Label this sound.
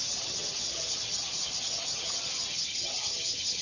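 cicada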